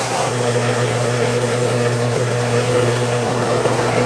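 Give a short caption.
Electric milling machine running steadily, its motor giving a continuous whirring noise.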